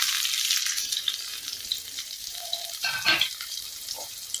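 Chopped onions sizzling as they hit hot mustard oil in a kadai: a loud hiss at first that gradually dies down.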